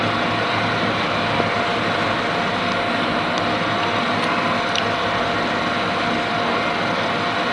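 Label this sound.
background hum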